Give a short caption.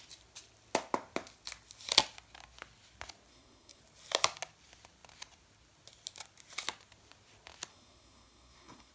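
A deck of tarot cards being shuffled by hand.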